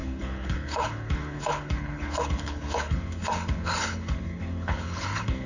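Cleaver chopping green onions on a bamboo cutting board: separate sharp knocks of the blade hitting the board, about one or two a second, with a brief rustle about four seconds in.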